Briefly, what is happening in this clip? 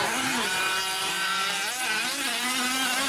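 Small two-stroke engines of several 1/5-scale gas RC trucks racing at once, their pitch rising and falling as the drivers throttle up and back off through the turns.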